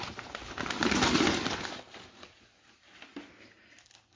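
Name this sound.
packaging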